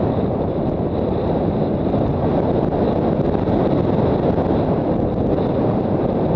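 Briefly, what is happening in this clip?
Wind rushing over the microphone on a moving Honda CB400 Super Bol d'Or motorcycle, with its inline-four engine running underneath.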